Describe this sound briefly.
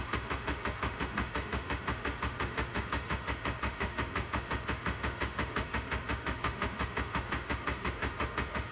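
Jet ski engine being cranked over by its electric starter in one long steady run with an even rhythm, turning over without catching.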